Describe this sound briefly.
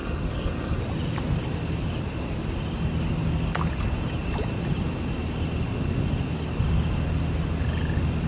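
Shallow river flowing with a low, even rush of water under a steady chorus of summer insects: a constant high buzz and rapid, repeating chirps.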